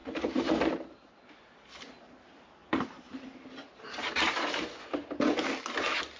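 Cardboard packaging of a grill pedestal mount being handled and slid, in several short rubbing stretches, with knocks as the aluminium pedestal post and its base are taken out and stood on a plastic workbench. One knock comes about two and a half seconds in, and a louder, sharper one comes near the end.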